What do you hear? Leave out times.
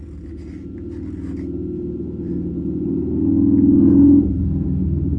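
A wooden stir stick scraping the last paint out of a small cup, with light scratching.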